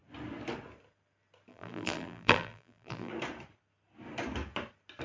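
Kitchen things being handled: four short bursts of sliding and rattling, with a sharp knock about halfway through.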